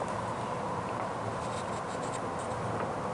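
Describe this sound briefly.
Permanent marker drawn around a fiberglass mast tube: faint, steady rubbing of the tip with a couple of light ticks.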